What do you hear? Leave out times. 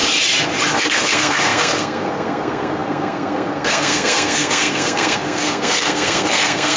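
A wide bristle brush scrubbing oil paint onto a stretched canvas in quick back-and-forth strokes, a dry scratchy rasp that comes in four runs with short pauses between them.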